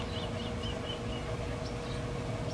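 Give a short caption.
Two domestic cats in a territorial standoff giving low, wavering yowls and growls over a steady background noise.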